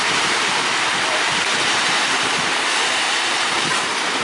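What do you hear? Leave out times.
Small waves washing onto a sandy beach, a steady rush of surf.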